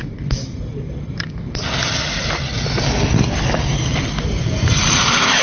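Two sharp clicks, then a fuse hissing steadily and building near the end into the loud rush of a small potassium nitrate–dextrose sugar rocket motor firing, which cuts off suddenly.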